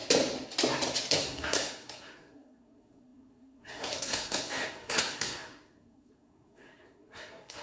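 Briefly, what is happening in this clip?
Siberian husky giving short barks and yips in three runs.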